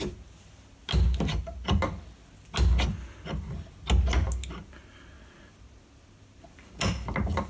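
Victorinox handle scales being pressed onto the rivets of a Swiss Army knife held in a towel-padded bench vise: four sharp clicks and knocks, with fainter ticks between, as the scales are worked on rivet by rivet.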